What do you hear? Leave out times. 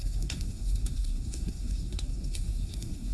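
Campfire crackling: irregular sharp pops and snaps over a low steady rumble.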